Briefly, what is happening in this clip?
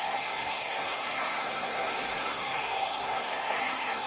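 Electric hair dryer running steadily on the canvas: a constant rush of blown air with a faint motor whine, pushing fluid acrylic paint across the surface in a Dutch pour.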